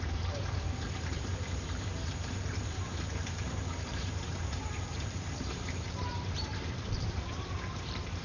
Viraksaare, Estonia - evening sounds around summerhouses
birds, voices, door slams, tin roof snaps, bushcrickets
Paide vald, Järva County, Estonia, 10 July 2010